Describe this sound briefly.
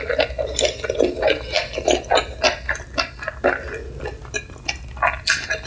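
Close-miked chewing of chewy spicy stir-fried webfoot octopus, made up of many quick wet clicks and squishes from the mouth.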